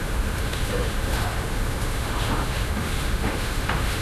wülfrath, kirchplatz, atmo in kleiner gasse - wuelfrath, kirchplatz, atmo in kleiner gasse
windspiel mit blättern, schritte und leise stimmen hinter fenstern, eine alte tür
project: social ambiences/ listen to the people - in & outdoor nearfield recordings